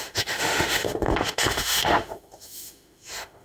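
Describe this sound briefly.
Glossy pages of a Daphne's Diary magazine being turned by hand, the paper rustling and flapping in bursts.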